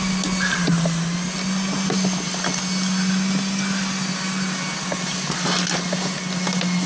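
Scattered small clicks and taps of plastic tubing being pushed and twisted into the push-in fittings of a CO2 crossover manifold, over a steady low hum.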